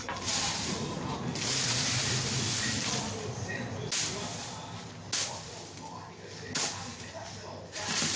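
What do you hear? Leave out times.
A wooden pole beating a pile of dried bean plants to thresh the beans from their pods.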